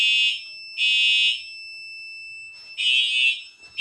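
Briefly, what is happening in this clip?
Simplex TrueAlert fire alarm horns sounding in the temporal-three evacuation pattern.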